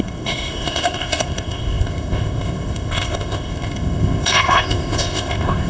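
Knife scraping and clicking against a gaper clam's shell and a bamboo cutting board as the clam meat is cut and pulled free, with a cluster of louder clacks about four seconds in.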